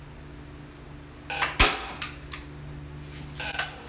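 Hand staple gun firing a staple to fasten the cedar-strip sheer plank to a station mould: one sharp, loud snap a little under two seconds in, with a few lighter clicks and short metallic rattles after it.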